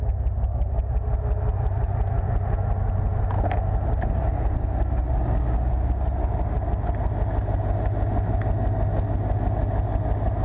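1995 Chevy C/K 1500 pickup's engine idling steadily, with a single click about three and a half seconds in.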